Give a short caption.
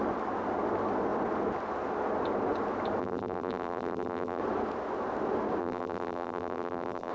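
Steady cabin noise of a BMW 520d F10 driving at expressway speed: tyre and road noise mixed with the hum of its four-cylinder turbodiesel, heard from inside the car.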